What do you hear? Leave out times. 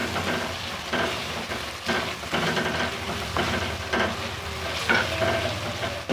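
A spatula stirring and scraping onion-tomato masala in a metal karahi, over the sizzle of the masala and spices frying in oil.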